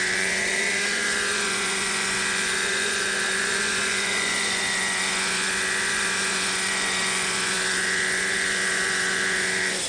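RJX Extreme 50 RC helicopter's .50-size nitro glow engine and rotors running at steady speed while the new engine is broken in. It makes a steady drone with a higher whine that wavers slowly up and down. The note changes abruptly near the end.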